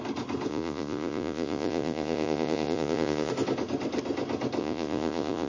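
Brother PE700 home embroidery machine stitching a design, its needle running in a rapid, even clatter.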